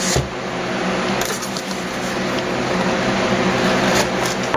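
Small cardboard box being opened and handled by hand: a continuous scraping rustle of cardboard flaps and packaging, with a short knock near the start.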